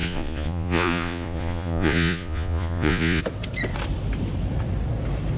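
Impact wrench fired in four short bursts about a second apart, several of them winding down with a falling whine, as it loosens the front hub bearing's mounting bolts; a steady low hum runs underneath.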